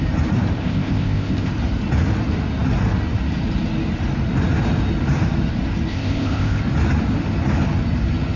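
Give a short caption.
Amtrak Auto Train auto-rack cars rolling past: a steady low rumble of wheels on rail.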